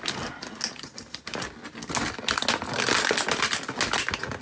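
Hands working plastic toy packaging: irregular clicks, snaps and crinkling of clear plastic as an action figure's weapon is pulled free from its tray, busiest in the second half.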